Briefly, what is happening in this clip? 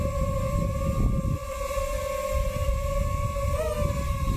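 DJI FPV quadcopter's propellers giving a steady high whine as it hovers.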